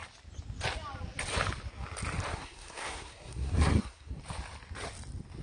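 Footsteps crunching on gravel and loose dirt, an uneven run of strokes with a louder cluster about three and a half seconds in, over a low rumble.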